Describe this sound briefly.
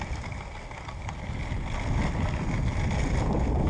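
Wind rumbling on the microphone of a moving camera, mixed with the noise of tyres rolling over a gravel dirt road.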